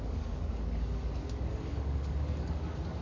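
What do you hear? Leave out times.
Interior sound of a Jelcz 120M/3 city bus, heard from near the front of the cabin: the engine runs with a steady low hum.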